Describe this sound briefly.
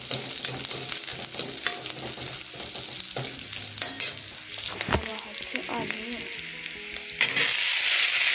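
Chopped onion sizzling in hot oil with browned garlic in a pan, stirred with a spoon that knocks against the pan now and then.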